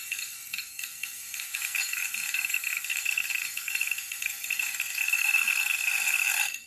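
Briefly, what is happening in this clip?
High-voltage discharge from a homemade circuit driving a CRT tube.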